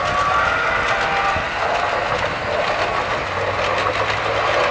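New Bright G-gauge toy train running on its track: a steady mechanical whir with faint clicks.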